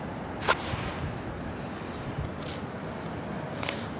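Steady wind noise on the microphone mixed with distant highway traffic, with one sharp click about a second in.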